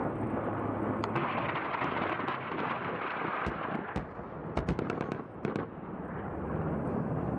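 Bell AH-1Z Viper attack helicopter flying past close by, a dense steady rush of rotor and engine noise. Several sharp cracks cut through it, a quick cluster of them about five seconds in.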